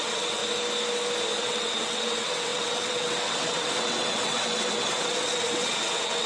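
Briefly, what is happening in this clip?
Parrot AR.Drone quadcopter in flight, its four electric motors and propellers whirring with a steady high whine. The pitch wavers briefly a few times as the drone manoeuvres.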